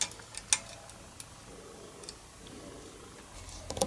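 Small sharp clicks of a wire, fingertips and tools against a plastic terminal block and its metal screws as a wire is pushed under a terminal screw. There are a few clicks in the first second, then a quick cluster near the end as a flat-blade screwdriver is set on the screw head.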